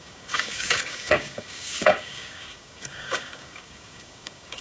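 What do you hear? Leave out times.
Sheets of double-sided patterned paper being handled and flipped over.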